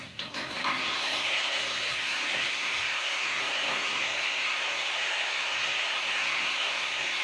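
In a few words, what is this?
metal shelving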